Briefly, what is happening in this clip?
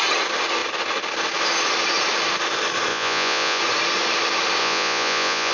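Hot-air rework gun blowing over an iPhone 6 logic board: a steady rush of air over a constant fan hum.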